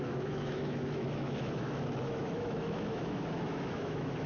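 A pack of BriSCA F1 stock cars' V8 engines racing together, several engine notes overlapping in a loud, steady din.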